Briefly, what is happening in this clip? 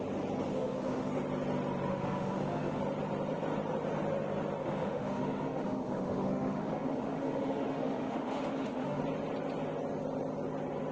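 Diesel engines of a JCB 3DX backhoe loader and a John Deere 5105 tractor running steadily.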